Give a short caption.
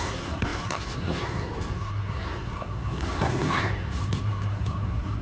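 A football slapping into a gloved hand as it is caught one-handed.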